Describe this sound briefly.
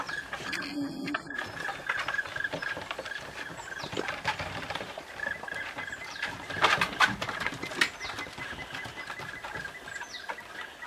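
Basset hound puppies scuffling on a wooden deck.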